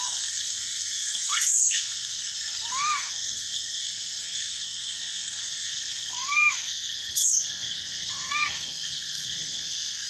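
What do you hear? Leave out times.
A young macaque calling.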